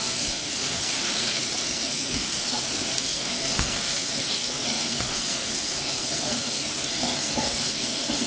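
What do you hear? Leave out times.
Steady hiss of food cooking on the stovetop.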